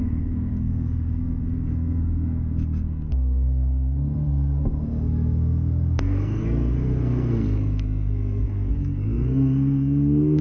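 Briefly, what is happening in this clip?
Ferrari 488 Spider's twin-turbo V8 through a Capristo straight-pipe exhaust with mufflers and catalytic converters deleted.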